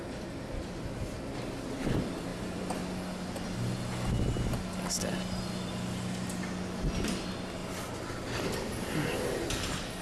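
Claw-crane machine running: a steady low motor hum that starts about three seconds in, with a few sharp knocks and clunks from the claw mechanism.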